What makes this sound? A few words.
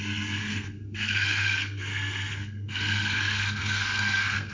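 toy robot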